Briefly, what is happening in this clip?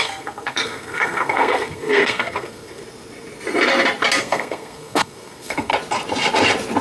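Small pressed-steel toy-truck parts handled during reassembly: scattered light clicks, clinks and short scrapes of metal on metal, with a couple of sharper knocks.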